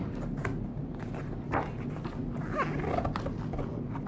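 Pages of a large hardcover book being turned and handled: paper rustling and swishing in several short strokes, the loudest a little under two seconds in.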